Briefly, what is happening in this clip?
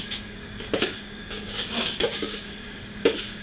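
Spoon clinking against dishes as cake batter is spooned into a pan.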